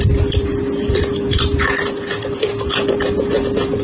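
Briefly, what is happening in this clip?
Close-miked chewing of white corn on the cob: a dense run of small wet clicks and crunches.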